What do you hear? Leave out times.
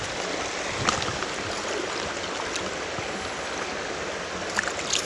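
Stream water rushing steadily over a riffle.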